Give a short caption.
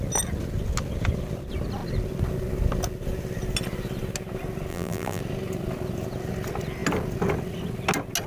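Steel tools clinking against the power tiller's clutch belt pulley and hub as they are worked in to free the pulley. The clinks are sharp and scattered.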